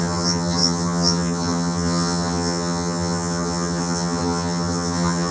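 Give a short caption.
Steady low hum and hiss of room tone.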